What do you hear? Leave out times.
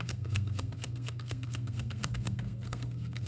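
Tarot deck (The Universal Gold Tarot) being shuffled by hand, overhand style.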